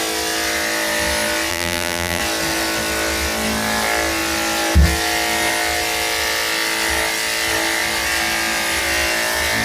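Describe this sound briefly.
Clatter and clicks of a blade being swapped on electric dog clippers.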